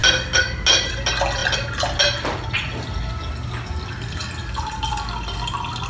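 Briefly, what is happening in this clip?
Water poured from a glass pitcher into a drinking glass.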